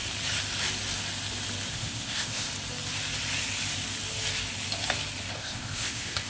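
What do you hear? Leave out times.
Rib pieces coated in red chili paste sizzling in a wok as a metal spatula stirs and scrapes them around the pan. A few sharp clinks of the spatula against the wok stand out from the steady sizzle.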